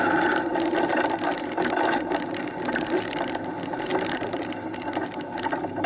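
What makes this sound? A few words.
soapbox cart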